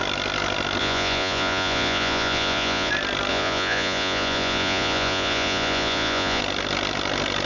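Allis-Chalmers tractor's four-cylinder engine running steadily under load as it drags a weight-transfer sled.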